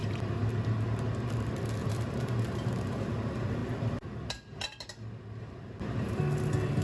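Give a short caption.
Hot oil sizzling and crackling softly in a nonstick wok as fried chicken pieces are lifted out, over a steady low hum.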